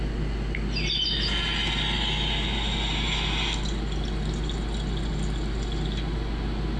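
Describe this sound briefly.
Steady low electrical hum with a hiss.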